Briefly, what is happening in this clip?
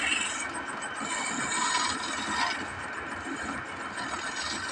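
Wood lathe running while a hand-held turning tool cuts into the spinning wooden workpiece.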